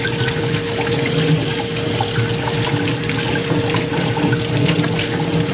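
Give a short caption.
Kitchen faucet running steadily into a stainless-steel sink while hands are rubbed and rinsed under the stream, with splashing and a steady hum underneath.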